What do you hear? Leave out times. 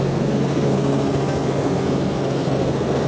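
Robinson R44 Clipper II helicopter heard from inside the cabin in flight: the steady drone of its piston engine and main rotor, with a strong low hum under a constant rush of noise.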